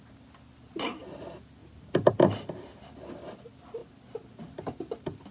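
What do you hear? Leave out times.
Pencil or marker strokes scratching on notebook paper.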